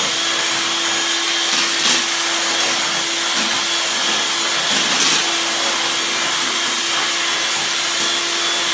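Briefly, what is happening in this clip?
Electric hand mixer running steadily, its beaters whirring through a runny egg, sugar and milk batter in a plastic bowl.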